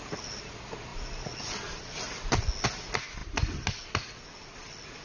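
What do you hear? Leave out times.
Steady high-pitched insect drone, overlaid with sharp snaps and rustling as leafy plants are picked and handled by hand.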